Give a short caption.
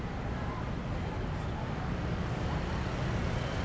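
Steady low rumble of city road traffic, with faint voices of people nearby.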